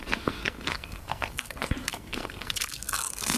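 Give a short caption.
Biting into and chewing a McDonald's raspberry cream cheese pie with a very crispy crust: a continuous run of crisp crunches and crackles.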